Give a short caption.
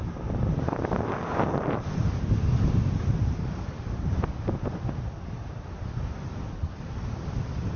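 Airflow buffeting the microphone of a paraglider pilot's harness camera in flight, a steady low rumble of wind.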